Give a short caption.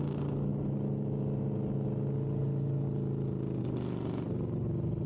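Motorcycle engine running at a steady pitch under way.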